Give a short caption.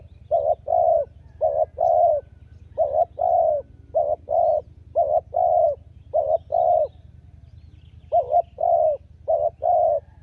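Spotted dove cooing: short, repeated coo notes in quick runs.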